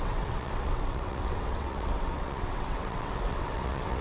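Diesel trains idling in a station trainshed: a steady low rumble with a hiss over it.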